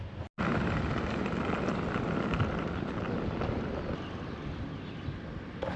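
Outdoor street ambience: a steady noisy rumble of wind on the microphone and road traffic, with a split-second gap just under half a second in.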